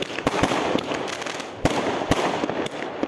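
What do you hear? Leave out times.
Fireworks going off in a continuous barrage.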